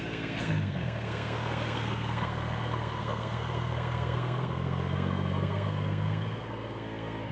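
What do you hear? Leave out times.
John Deere tractor's diesel engine running hard as its cage wheels work through deep paddy-field mud. The engine note dips and rises in pitch several times as the throttle is eased off and opened up again.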